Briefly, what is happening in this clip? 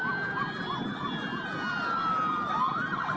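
Fire engine sirens.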